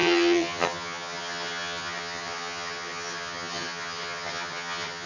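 Large pot of seafood-boil water at a rolling boil, giving a steady hiss. At the very start there is a short hummed voice sound, and a single click just before a second in.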